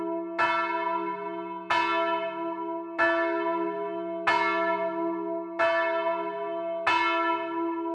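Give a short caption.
A single bronze church bell swinging and ringing.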